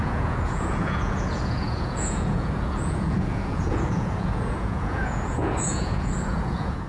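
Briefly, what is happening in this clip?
Outdoor ambience.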